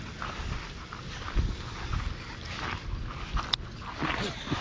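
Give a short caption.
Rain falling on pond water, with wind buffeting the microphone in uneven low rumbles. A few sharp clicks stand out over it.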